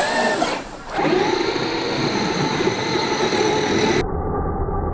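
Traxxas X-Maxx's VXL-8s brushless electric motor and drivetrain whining as the upturned truck spins its wheels in the air. The whine rises and falls with the throttle for about the first second, then holds steadier.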